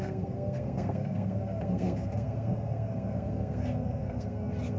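Wheel loader's diesel engine running steadily, heard from inside the operator's cab.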